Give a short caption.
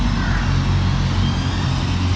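Road traffic with a heavy vehicle's engine accelerating.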